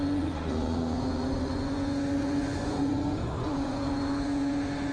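HM 50 cc two-stroke motorcycle engine pulling hard through the gears. Its pitch climbs steadily and dips at a gear change about half a second in, and again around three and a half seconds in.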